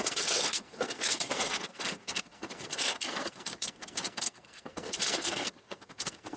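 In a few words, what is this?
steel rods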